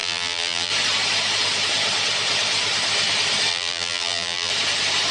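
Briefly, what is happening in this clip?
Band sawmill running steadily, its blade sawing lengthwise through an old trembesi (rain tree) log: a steady machine hum with the noise of the cut.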